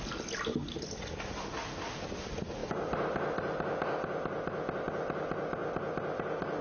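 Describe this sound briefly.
Chinese cleaver tapping rapidly and evenly on a wet wooden chopping block as soft tofu is cut into hair-thin threads.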